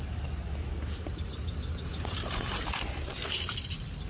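Someone moving through dry scrub: quiet footsteps and rustling brush, with one sharp crack about three seconds in, over a low steady rumble.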